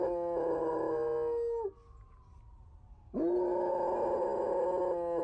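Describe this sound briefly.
German Shepherd howling with its head thrown back, set off by a nearby fire station's siren: two long howls.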